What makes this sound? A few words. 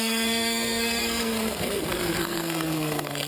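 kart engine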